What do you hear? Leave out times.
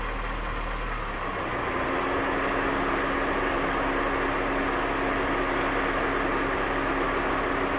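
An engine running steadily at idle.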